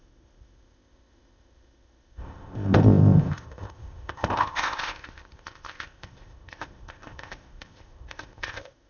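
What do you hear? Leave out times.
Hands rustling, crinkling and tearing a soft material at close range, in irregular bursts with many small clicks.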